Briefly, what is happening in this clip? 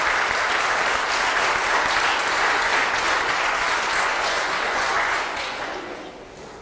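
Church congregation applauding steadily for a long stretch.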